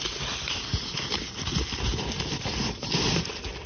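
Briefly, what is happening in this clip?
Sheep chewing apple pieces and pulling at grass close to the microphone: scattered crisp crunches and clicks.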